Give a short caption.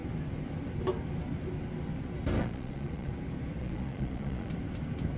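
Maple syrup boiling in a stainless steel pot over a gas burner, a steady low rumble.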